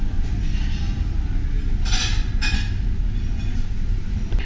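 A steady low rumble, with two short metallic clatters about two seconds in, half a second apart, as stainless-steel buffet pans are handled.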